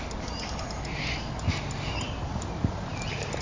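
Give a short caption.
Carp fishing reel clicking in short runs of fast, quiet ticks while a hooked carp is played on a bent rod.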